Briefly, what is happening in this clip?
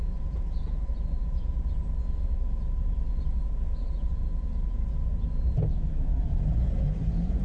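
A car driving through city streets: a steady low engine and road rumble.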